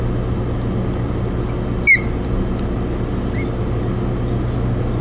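Osprey giving one short, loud, slightly down-slurred chirp about one and a half seconds in, with a fainter chirp a second and a half later, over a steady low hum.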